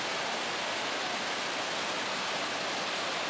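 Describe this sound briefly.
Iguazu Falls: the loud, steady rush of a huge volume of falling water, without a break.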